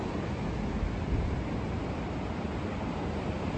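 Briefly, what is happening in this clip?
Ocean surf washing and breaking around coastal rocks, a dense rush of churning water that slowly swells and eases.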